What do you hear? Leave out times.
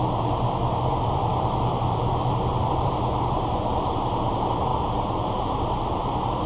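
A steady low rumble and hum with an even noise on top, unchanging throughout.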